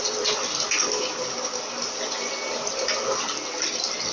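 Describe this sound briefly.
Electrolux Turbo Economia 15 kg top-loading washing machine in its spin cycle.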